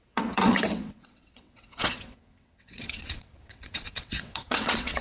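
Keys on a ring jingling as a brass euro-profile cylinder lock is handled and a key is pushed into its keyway: light metallic clinks and rattles in separate bursts, the loudest near the end.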